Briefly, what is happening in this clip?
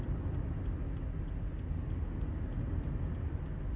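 Minivan driving at highway speed, heard from inside the cabin: a steady low rumble of road and engine noise.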